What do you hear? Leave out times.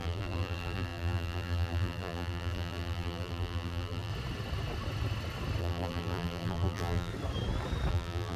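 1996 Yamaha Virago XV750's air-cooled V-twin engine running on the road, its note rising and falling as the bike speeds up and eases off.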